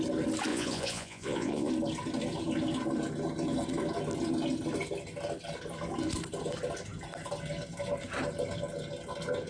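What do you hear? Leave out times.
Water running from a garden hose into a plastic basin of artificial flowers as they are rinsed by hand, with light sloshing.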